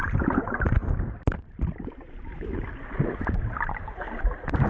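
Pool water heard from underwater: muffled churning and bubbling from swimmers thrashing nearby, with a few sharp knocks.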